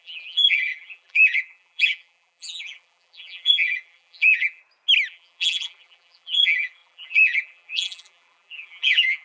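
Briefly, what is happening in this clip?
A robin singing.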